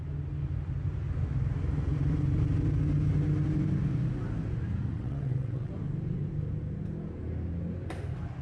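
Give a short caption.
A motor vehicle's engine passing by on the road.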